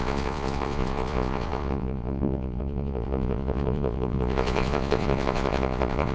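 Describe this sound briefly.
Small belt-driven rock crusher in an old ore mill running, a rapid, even mechanical clatter.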